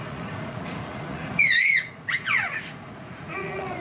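A baby's loud, high-pitched warbling squeal about halfway through, followed by shorter squeals falling in pitch.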